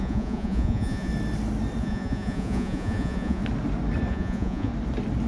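Stockholm Tvärbanan tram's door-closing warning: about five short high beeps, roughly one a second, as the doors shut, over the low steady hum of the standing tram.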